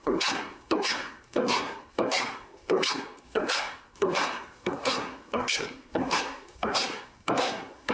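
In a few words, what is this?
hand plane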